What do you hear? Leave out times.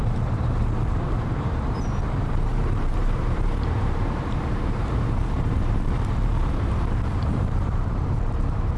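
A loud, steady low rumble on board a river ferry under way: the ferry's engines running, mixed with wind buffeting the microphone.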